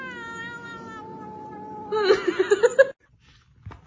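A domestic cat gives one long drawn-out yowl that slowly falls in pitch, then breaks into a louder, wavering wail that cuts off suddenly about three seconds in. A few faint taps follow.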